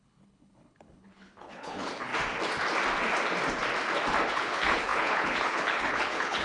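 Audience applauding. After a short hush, the clapping starts about a second in, swells quickly and then holds steady.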